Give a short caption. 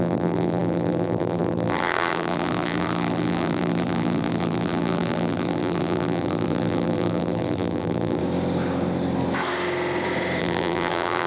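Electric-motor-driven date palm frond shredder running steadily, its belt-driven rotor giving a loud, even machine hum.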